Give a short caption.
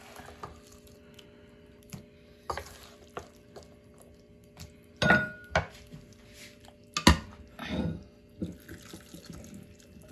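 Wooden spoon scraping and knocking against a pot and a ceramic bowl while cooked string beans in sauce are scooped and tipped from the pot into the bowl. A string of irregular clatters.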